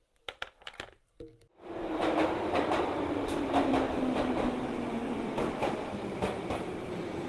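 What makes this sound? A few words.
subway train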